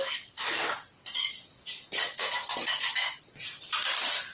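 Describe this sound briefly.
Dry rice paper sheets (bánh tráng) crackling and rustling as they are handled and pulled from a pile, in irregular crinkly crackles.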